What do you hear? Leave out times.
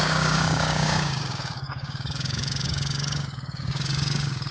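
Small 125cc ATV engine running and being ridden, its pitch rising and falling as the throttle is worked.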